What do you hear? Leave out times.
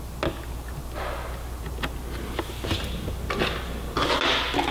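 Small clicks and knocks of parts being handled.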